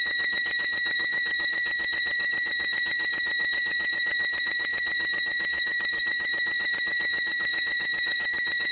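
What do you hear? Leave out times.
A boy's high-pitched squeak, drawn out by editing into one unbroken tone whose pitch and loudness never change.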